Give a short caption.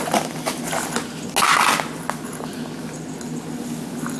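A puppy eating from a ceramic bowl: scattered small clinks and clicks of food and muzzle against the bowl, with crunching.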